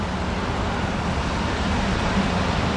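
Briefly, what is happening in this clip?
Road traffic ambience: a continuous rumble of passing vehicles and engine hum, with several vehicles swelling louder as they go by.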